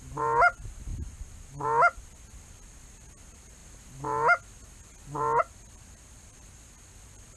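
Four loud Canada goose honks in two pairs, each a short rising moan that breaks sharply upward at its end.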